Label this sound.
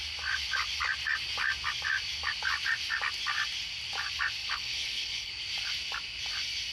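duck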